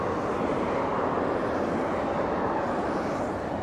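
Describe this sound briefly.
Road traffic passing.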